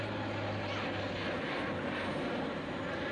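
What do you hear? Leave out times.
Airbus A400M's four turboprop engines and eight-bladed propellers droning loudly overhead.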